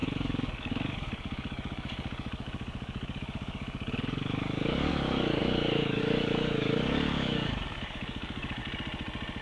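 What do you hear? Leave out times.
Off-road motorcycle engine running while riding over rough ground.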